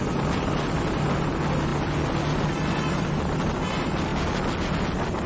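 Steady wind rushing over the microphone while riding along a wet road in the rain, with a low steady engine hum and the hiss of tyres on wet tarmac beneath it.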